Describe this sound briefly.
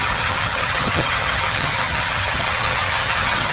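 Diesel engine of a Sterling Acterra dump truck idling steadily, with irregular low rumbling gusts of wind buffeting the microphone.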